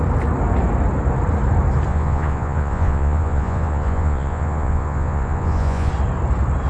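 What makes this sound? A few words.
insects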